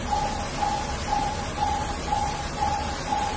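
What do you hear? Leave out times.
Cat mewing.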